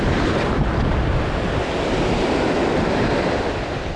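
Ocean surf breaking and washing up a sandy beach, with wind buffeting the microphone. A short knock comes about half a second in.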